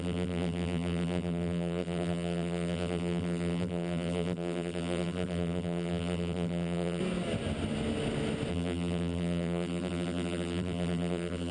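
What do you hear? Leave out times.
Snowmobile engine heard from on board while riding, its pitch rising and falling again and again as the throttle is opened and eased off.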